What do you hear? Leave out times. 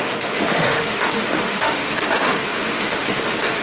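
Experimental soundscape: a steady hiss dotted with irregular clicks and crackles.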